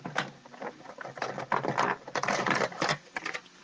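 Small hobby tools and parts being rummaged through by hand, a quick run of irregular clicks and clatters.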